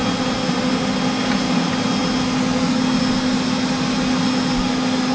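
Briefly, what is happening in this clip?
Steady hum of a DLP cinema projector's cooling fans, a low tone with fainter higher whines over a noise floor, with a few faint clicks from handling the filter mount.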